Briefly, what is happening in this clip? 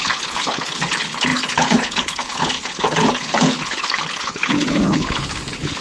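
Hot oil sizzling and bubbling in an electric deep fryer, with scattered light clinks and taps as the wire fry basket and the fried fish are handled.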